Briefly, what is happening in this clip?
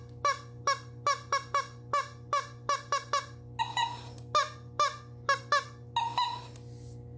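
Rubber chicken squeezed over and over: quick runs of short squeaks.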